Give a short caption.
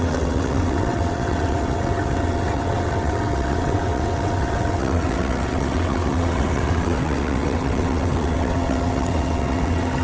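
Mi-8MTV-1 helicopter's twin turboshaft engines and main rotor running steadily in a hover, heard inside the cabin with the side door open: a loud steady drone with a constant whine on top.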